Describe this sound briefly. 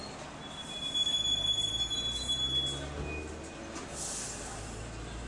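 MTR Light Rail car running slowly into the stop, its steel wheels squealing on the rails over the low rumble of the car.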